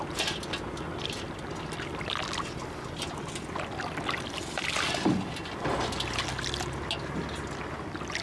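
Water trickling and lapping around a wooden fishing boat, with scattered small clicks and a few knocks.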